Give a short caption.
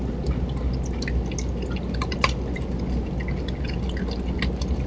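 Rain falling: a steady rushing noise with many scattered drips ticking close by.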